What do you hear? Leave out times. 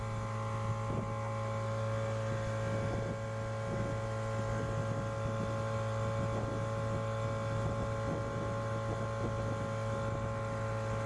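Yamaha 40 hp outboard motor pushing the boat along at a steady speed, a constant droning hum.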